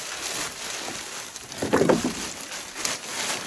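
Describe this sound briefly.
Short pieces of firewood tossed one at a time into a plastic sled, a long irregular run of sharp wooden knocks on plastic.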